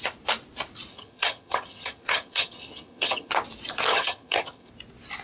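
A deck of tarot cards being shuffled by hand: a quick, irregular run of short card snaps and rustles that stops about a second before the end.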